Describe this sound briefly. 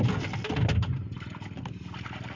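Small boat's engine running steadily under way.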